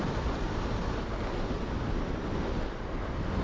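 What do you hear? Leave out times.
Steady wind rush and buffeting on the microphone of a KTM Duke motorcycle riding at speed, with road and engine noise underneath.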